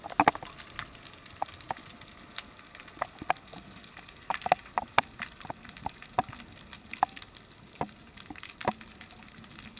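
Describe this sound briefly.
Underwater ambience picked up by a submerged camera.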